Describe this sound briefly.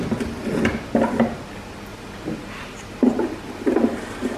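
Plastic spool of welding wire being pushed onto the spool hub of a MIG welder and its retaining knob turned on: a string of irregular knocks, clicks and plastic scraping.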